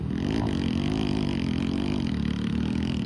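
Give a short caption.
Two modified Hero Splendor and Hero HF Deluxe single-cylinder motorcycle engines revving hard again and again under load, rising and falling in pitch as the bikes strain against each other on a tow rope with their rear wheels spinning in loose dirt.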